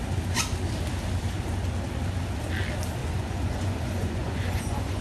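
Steady low rumble of an idling diesel train standing at the platform, with a sharp click about half a second in.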